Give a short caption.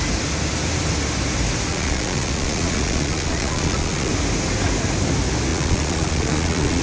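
The Pailón del Diablo waterfall roaring steadily up close: a loud, unbroken rush of falling water.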